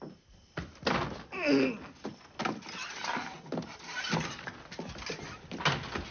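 A door and heavy, irregular footsteps: a run of knocks and thuds, with a short creak about one and a half seconds in.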